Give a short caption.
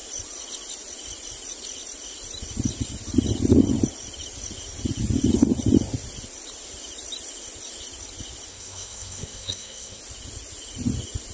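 Steady chorus of insects trilling in high, rapidly pulsing notes.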